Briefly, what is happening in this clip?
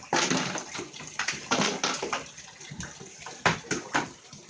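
Water splashing and sloshing in a partly filled bathtub as a person moves about in it, in irregular bursts.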